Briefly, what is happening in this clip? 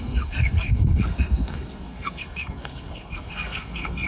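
Young pullets, not yet laying, peeping: a steady stream of short, high, falling 'pew pew' calls from several birds, overlapping.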